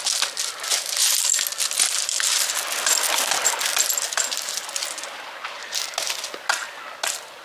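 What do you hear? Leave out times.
Camping gear being handled.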